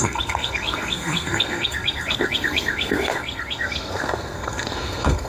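A songbird singing a rapid, even run of short chirps, each falling in pitch, for about three and a half seconds. A single sharp knock follows about five seconds in.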